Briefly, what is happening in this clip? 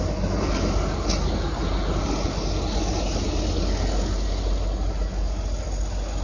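Long-tail boat's engine running at a steady low drone, with water rushing along the hull and wind.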